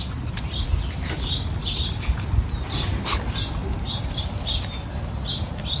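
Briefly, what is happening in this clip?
Puppies playing.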